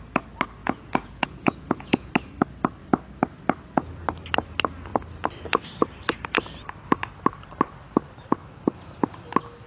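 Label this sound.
knocking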